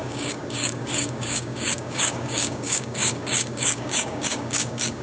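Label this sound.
safety razor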